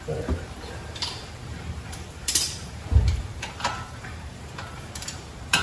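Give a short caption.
Hand tools clinking against steel at a car's front steering knuckle: irregular sharp metallic clicks and clinks from sockets and a wrench being handled and fitted to the suspension fasteners.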